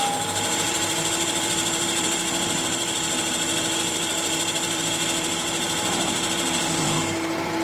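CNC lathe spindle running with a steady motor whine while the tool takes a light finishing cut along a metal knob blank. A hiss from the cut starts just under half a second in and stops near the end. The spindle's pitch dips at the start and climbs near the end as constant-surface-speed control changes spindle speed with the cutting diameter.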